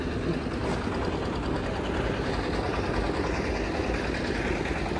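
Steady low rumble of idling truck engines, then a brief horn toot near the end.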